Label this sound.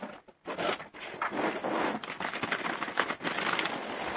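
packaging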